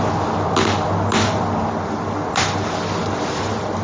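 Three short, sharp clicks, a second or so apart, over a low steady room hum.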